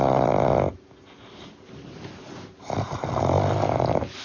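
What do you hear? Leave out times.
Pug snoring in its sleep.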